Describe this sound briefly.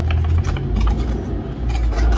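Unboxing handling sounds.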